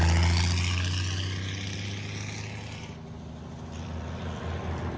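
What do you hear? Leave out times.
Antique Brockway tractor trucks driving past one after another, the engine noise swelling and fading as each one passes.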